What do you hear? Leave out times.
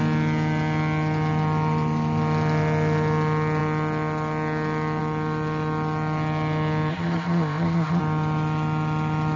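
White diesel engine of a 1968 Asplundh 6-inch wood chipper running steadily.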